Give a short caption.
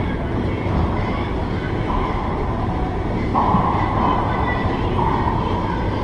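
Steady low rumble of background noise in an enclosed racquetball court.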